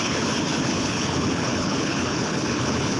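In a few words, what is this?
freight train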